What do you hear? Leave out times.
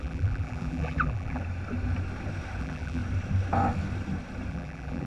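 Sailing yacht moving under sail: water rushing along the hull and wind buffeting the camera microphone as a steady, gusting low rumble. A few brief, faint sharper sounds come through now and then.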